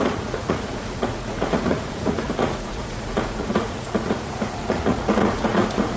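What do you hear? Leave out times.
Soft rain.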